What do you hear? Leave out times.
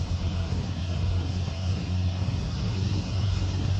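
Airbus A319 airliner running during pushback: a steady jet whine and hiss over a low engine rumble.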